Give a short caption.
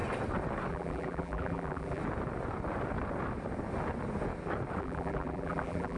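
Gorakhpur Superfast Express in motion: a steady, loud rumble of the coach running on the track, mixed with wind noise on the microphone.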